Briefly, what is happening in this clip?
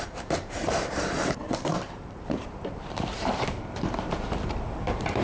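A cardboard shipping box being cut and torn open and unpacked.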